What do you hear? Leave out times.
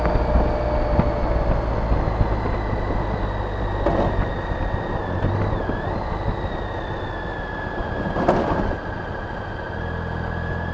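BMW K75's three-cylinder engine running as the motorcycle is ridden at low road speed, with wind rush over the microphone and a high whine above the engine note.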